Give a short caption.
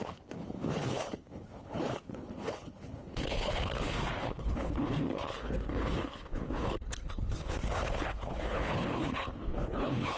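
Close-miked bites of freezer frost.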